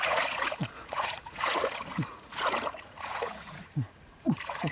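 Hands groping through shallow muddy water, splashing and sloshing in strokes about once a second, with short low plops between the strokes.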